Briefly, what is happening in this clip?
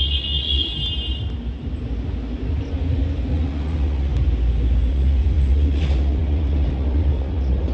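Steady low rumble of road traffic.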